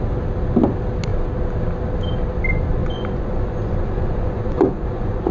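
Steady room noise with a faint constant hum, a few soft clicks or knocks (the loudest nearly five seconds in), and a handful of very short, faint high beeps around the middle.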